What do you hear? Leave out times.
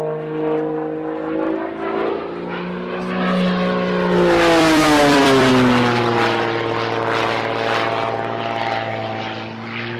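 Extra 330 aerobatic plane's piston engine and propeller passing overhead during aerobatics.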